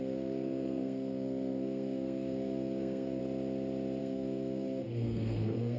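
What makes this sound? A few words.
motorcycle engine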